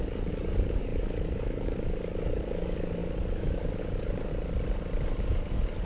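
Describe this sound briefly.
Motorcycle engine running steadily while riding along at a constant speed, with wind rushing over the microphone.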